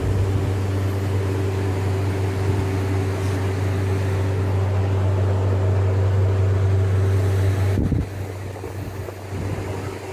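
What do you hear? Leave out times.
A steady low mechanical hum with a few faint knocks.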